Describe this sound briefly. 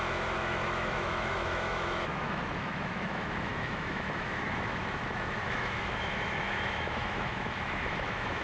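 Can-Am side-by-side UTV engine running steadily as the machine drives along the trail, heard from on board.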